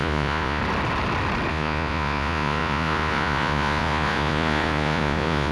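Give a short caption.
Honda Varadero XL1000 motorcycle's V-twin engine running on the move.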